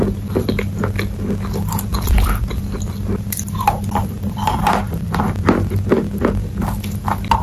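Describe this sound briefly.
Wet sidewalk chalk being bitten and chewed: a dense run of wet crunches and crackles, over a steady low hum.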